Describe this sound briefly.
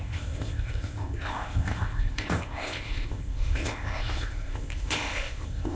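Metal slotted spatula scraping and clinking against a stainless-steel pan while stirring thick cream sauce.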